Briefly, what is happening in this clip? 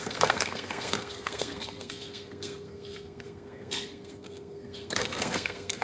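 Microwave oven running with a steady hum, with a few brief handling noises over it.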